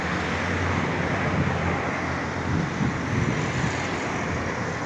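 City street traffic: cars driving past on the road beside the sidewalk, a steady traffic rumble, with one car passing close by about three to four seconds in.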